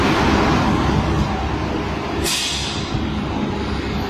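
Steady background noise of a large gym hall, a low even rumble, with a short hiss a little past halfway.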